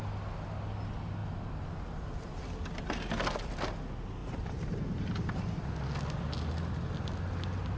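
A vehicle engine idling with a steady low hum, with road noise over it. A brief rattling clatter comes about two and a half to three and a half seconds in, as a dropped sport motorcycle is hauled back upright.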